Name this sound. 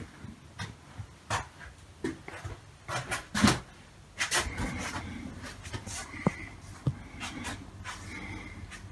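knocks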